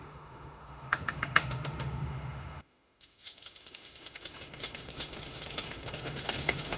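A plastic scoop knocking a few times against the rim of a stainless steel shaker bottle as protein powder is tipped in. Then, after a brief drop-out, the capped shaker bottle is shaken hard, making a fast rhythmic rattle that grows louder.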